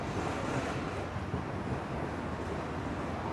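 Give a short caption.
Steady urban street noise of distant road traffic.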